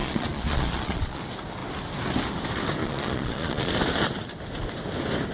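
Coleman Instant 6-person tent's fabric walls and roof buffeted by high winds, flapping and crackling, with wind rumbling on the microphone. A stronger gust swells about four seconds in, then eases.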